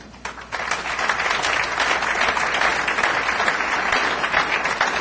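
Audience applauding, the clapping building up within the first second and then going on steadily.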